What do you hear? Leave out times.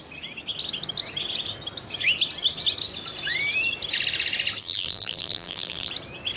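European goldfinch singing: a fast, continuous run of high twittering chirps and short trills.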